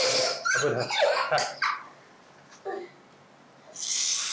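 A spray can of party string hissing, breaking up into short spurts and stopping about two seconds in, then hissing again near the end.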